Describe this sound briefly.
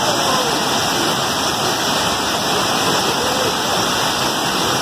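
Waterfall pouring over rocks: a steady, unbroken rush of falling water.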